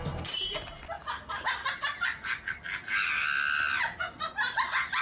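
A person laughing in short repeated bursts of giggles, with a drawn-out high squeal about three seconds in.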